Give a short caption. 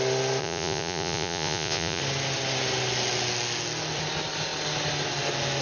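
Car engine heard from inside the cabin while driving on a winding road. Its pitch rises as it accelerates and falls when the throttle eases.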